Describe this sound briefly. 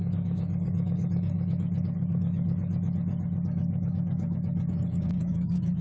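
BMW M42B18 1.8-litre twin-cam four-cylinder engine running on its first start after being swapped into the car, idling steadily.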